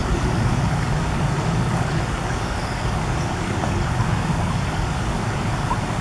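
Steady outdoor background noise: a low rumble with a fainter hiss above it, and a few faint high chirps near the start and about two and a half seconds in.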